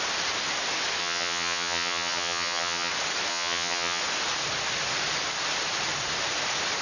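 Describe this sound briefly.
Steady rain falling on forest leaves, an even, unbroken hiss.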